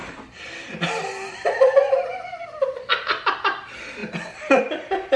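People laughing: a drawn-out, high-pitched laugh about one and a half seconds in, then quick, rhythmic ha-ha laughter.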